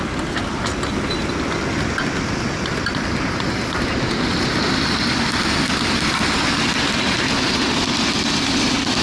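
Ride-on miniature scale train rolling past on its track: a steady running noise with scattered clicks of wheels on the rails, getting louder as it comes closest about seven seconds in.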